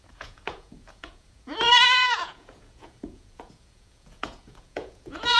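Nubian goat kid bleating loudly twice, a few seconds apart, each call under a second long and rising then falling in pitch. A few light knocks come between the calls.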